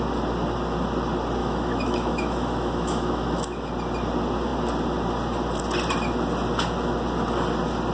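A Waterslager canary's wings fluttering as it hops between perches in a wire cage, with a few short taps over a steady background hiss.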